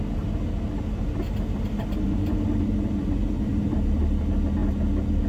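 Semi truck's diesel engine running steadily while driving, heard from inside the cab with a low rumble of engine and road noise. A few faint clicks come about two seconds in, and the rumble grows a little stronger about four seconds in.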